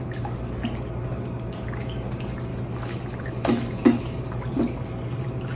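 Wire whisk stirring thick onion gravy in a stainless saucepan: soft wet sloshing and scraping, with a few louder clinks of the whisk against the pan a little past the middle and again near the end. The gravy is being stirred constantly to keep it from going lumpy. A low steady hum runs underneath.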